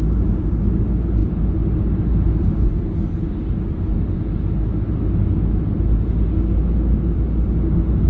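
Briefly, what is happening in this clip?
Steady low rumble of a car driving, heard from inside the cabin.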